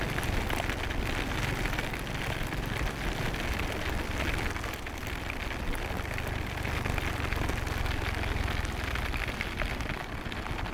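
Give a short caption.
Torrential rain pelting down on a motorcycle and its rider at speed, a dense hiss full of tiny drop impacts, with a steady low rumble of wind and engine underneath.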